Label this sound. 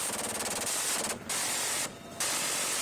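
minigun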